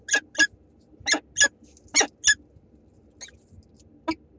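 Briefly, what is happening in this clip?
A peregrine falcon at its nest scrape gives a series of short, sharp chipping calls, about twenty of them and often in quick pairs, as it settles onto its eggs to incubate. A faint low hum from the nest camera runs underneath.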